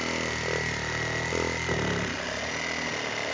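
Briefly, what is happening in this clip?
Cordless reciprocating saw running steadily as its blade cuts a round hole through the wooden roof decking and its underlayment.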